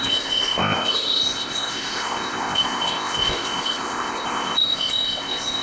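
Steady rush of a shallow mountain stream running over stones and small cascades, with high bell-like tones ringing on and off above it. A single soft knock about a second in.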